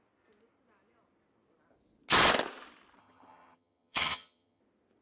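Two gunshots. The first, about two seconds in, is loud with a trailing decay. The second, shorter report comes about two seconds later.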